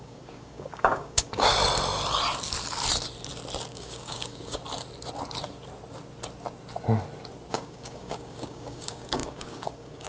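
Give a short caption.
Close-miked chewing and crunching of wraps of crisp napa cabbage with gwamegi, with irregular crisp crunches throughout.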